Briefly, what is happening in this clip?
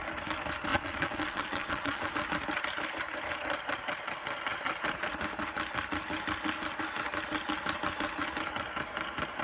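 Lego train's small electric motor whirring steadily, with a fast fluttering rattle from the gears and wheels on the plastic track.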